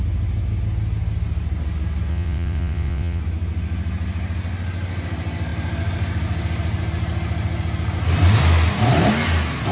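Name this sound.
car engine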